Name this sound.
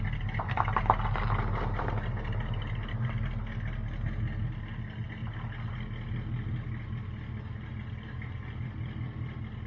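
truck engine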